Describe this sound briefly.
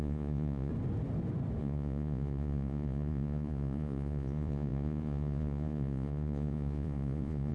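Steady roar of engine and airflow noise heard inside the cabin of an Airbus A320 airliner in flight.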